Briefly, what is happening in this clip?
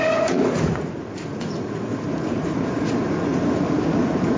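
Polychem PC102 semi-automatic plastic strapping machine running with a steady hum. Several times it goes through a strapping cycle, a burst of whirring and clicking as it draws a plastic band tight around a box and feeds out fresh strap.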